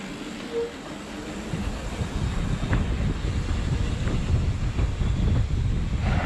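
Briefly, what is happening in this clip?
Wind buffeting the microphone of a bike-mounted or helmet camera on a moving mountain bike, with the rumble of the ride underneath.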